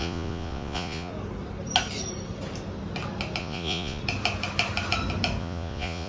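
A spoon clicking and scraping against a small cup while stirring thickening bird hand-feeding formula, as an irregular run of light ticks.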